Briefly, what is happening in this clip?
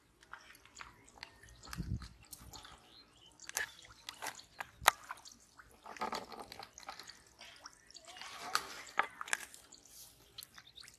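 Water splashing and dripping in short, irregular bursts.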